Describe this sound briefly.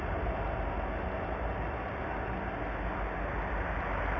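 A car driving past on the street.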